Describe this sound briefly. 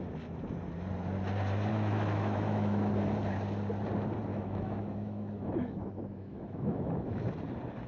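Lada Niva 4x4's four-cylinder engine revving hard as it drives through a boggy meadow, its wheels spinning and throwing mud.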